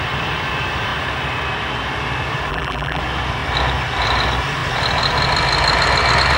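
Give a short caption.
Heavy diesel vehicle engine running steadily.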